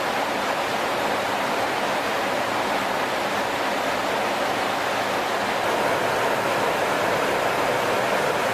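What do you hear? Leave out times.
Steady in-flight cabin noise of a large aircraft, a continuous rush of engines and airflow, its tone shifting abruptly a few times.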